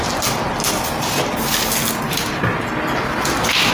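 Scissors cutting through brown pattern paper: faint, scattered snips and paper crackle, with a sharper rustle near the end.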